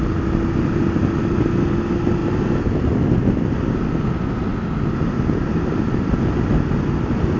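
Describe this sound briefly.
BMW F850GS motorcycle's parallel-twin engine running steadily on the open road, pulling gently as road speed builds through the high forties to about sixty, with wind rushing over the microphone.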